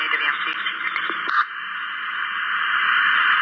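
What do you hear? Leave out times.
Police two-way radio traffic with narrow, tinny bandwidth: hiss with voices too garbled to make out.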